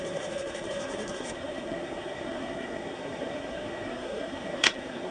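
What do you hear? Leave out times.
Steady low hiss and hum of room tone.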